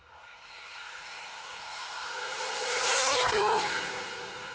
Jacksons Ln, Scarborough, UK - gold cup 2022 ... sidecar practice ...
the steve henshaw gold cup 2022 ... sidecar practice ... dpa 4060s on t-bar on tripod to zoom f6 ...
16 September 2022, ~10:00